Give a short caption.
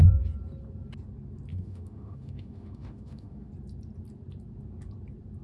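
Cabbage stir-fry sizzling in a wok as a silicone spatula stirs it, with light taps.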